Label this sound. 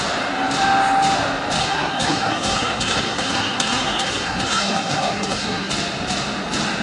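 horse hooves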